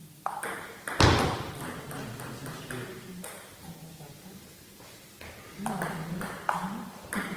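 Table tennis ball clicking off bats and table in short bursts of play, a few sharp clicks about half a second in, then a quiet spell, then a run of clicks in the last couple of seconds, each echoing in the hall.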